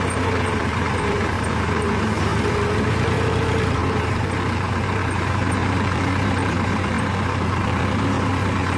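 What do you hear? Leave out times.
Farm tractor's diesel engine running steadily as the tractor drives along a dirt track, heard close from the driver's seat beside the exhaust stack.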